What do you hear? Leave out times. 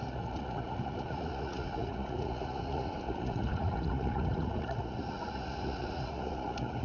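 Muffled underwater sound through a GoPro's housing.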